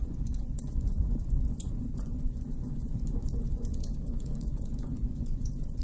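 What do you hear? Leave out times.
Campfire burning, with scattered small crackles and pops over a low steady rumble.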